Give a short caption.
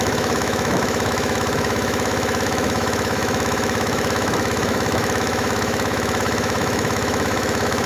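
Engine of a wooden pompong motorboat running steadily while the boat is under way.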